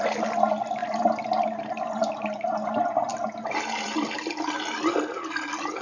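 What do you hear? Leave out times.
Water swirling down a bathroom sink's drain in a whirlpool, gurgling and sucking.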